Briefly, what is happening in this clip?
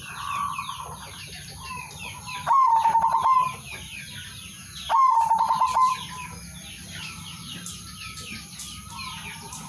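Male zebra dove cooing.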